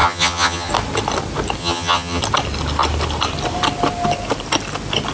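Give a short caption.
Close-miked mouth chewing a crispy battered dumpling.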